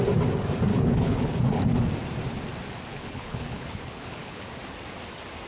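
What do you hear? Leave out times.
Heavy rain falling in a steady hiss during a thunderstorm.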